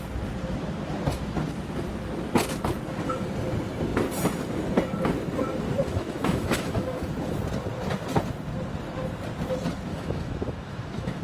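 A 1938 ex-London Underground tube stock electric train running past over jointed track and points, with a steady rumble and irregular sharp wheel clacks every second or so.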